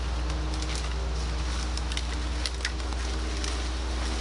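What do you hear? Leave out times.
Branches and dry twigs cracking and rustling as a person forces his way through thick brush. Under it runs a steady low hum.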